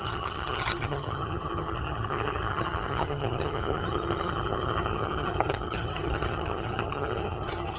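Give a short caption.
Small electric motor and gearing of an RC rock crawler whining as it crawls slowly up rock, the pitch wavering with the throttle. Tyres crunch and scrape on the stone.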